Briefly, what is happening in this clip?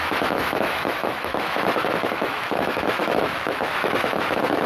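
Daylight fireworks going off in rapid succession: a dense, unbroken crackle of many small bangs.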